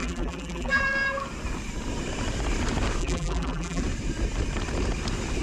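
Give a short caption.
Mountain bike rolling fast down a dirt trail: steady rush of tyre and wind noise with small rattles and knocks from the bike over the ground.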